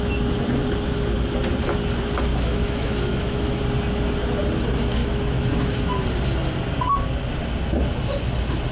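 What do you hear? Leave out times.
Store background noise.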